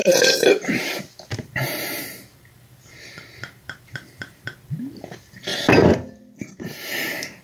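A man burps loudly once, about five and a half seconds in, with a shorter burp-like throat sound near the start. Between them come faint small ticks while Baileys Irish cream is poured from its bottle.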